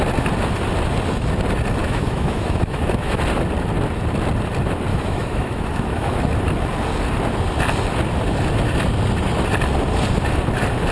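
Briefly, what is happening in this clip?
Steady wind rush and road rumble picked up by a camera riding on a bike-share bicycle in motion, with a few faint knocks from bumps in the road.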